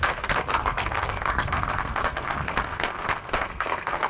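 Crowd applauding: a dense, fast patter of clapping that breaks out suddenly and keeps on for about five seconds.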